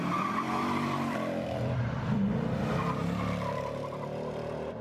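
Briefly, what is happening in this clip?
Willys M38 jeep's four-cylinder flathead engine pulling while being driven, its pitch rising and falling as it revs through the gears.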